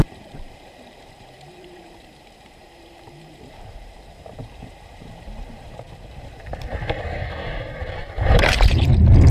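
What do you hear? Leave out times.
Underwater sound picked up by a GoPro in its waterproof housing on a crab trap.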